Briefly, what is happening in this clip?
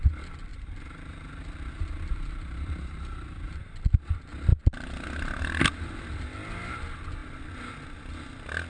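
Dirt bike engine running and revving on a rough earth trail, heard from the rider's helmet.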